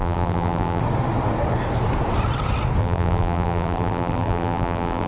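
Steady wind buffeting the microphone over the rush of beach surf, with a short rasp of about half a second a little before the middle.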